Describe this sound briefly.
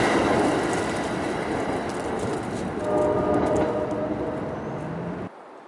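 NJ Transit passenger train hauled by an ALP-46A electric locomotive rolling into the station, its coaches clattering over the rails.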